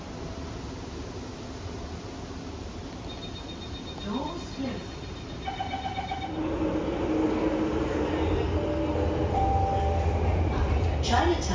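Inside a Singapore MRT subway carriage: the train's running noise, a steady low rumble, growing louder about seven seconds in as a steady whine joins it.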